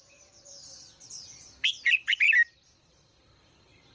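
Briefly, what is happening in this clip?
Red-whiskered bulbul singing.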